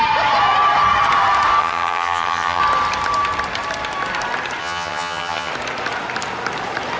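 A crowd cheering and shouting, loudest a second or two in, then dying down into steady applause with many hands clapping.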